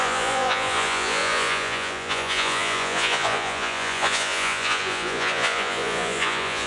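Ice hockey game in play: skates scraping on the ice and scattered sharp clacks of sticks and puck, over a steady din of spectator voices.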